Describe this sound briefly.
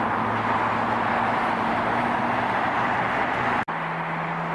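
Jet airliner engine noise: a loud, steady roar.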